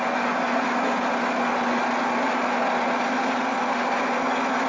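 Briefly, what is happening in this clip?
Large engine lathe running, its chuck spinning a metal workpiece: a steady machine hum with held tones.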